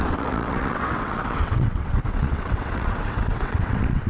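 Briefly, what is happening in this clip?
Road traffic passing on a street.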